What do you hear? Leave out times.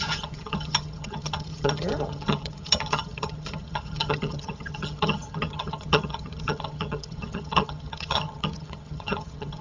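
Harnessed donkey's hooves clopping steadily on asphalt at a walk as it pulls a driving cart, a continuous run of sharp clicks over a steady low hum.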